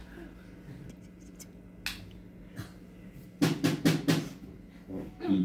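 Drum kit in the pause between songs: a steady low amplifier hum, an isolated click, then a quick run of about five sharp drum hits a little past the middle.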